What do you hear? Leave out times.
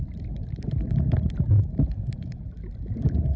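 Muffled underwater noise from a camera held below the surface: a loud low rumble of water moving against the mic in uneven surges, with scattered faint clicks and a faint steady hum.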